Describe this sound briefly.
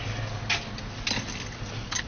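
Someone settling into a parked car.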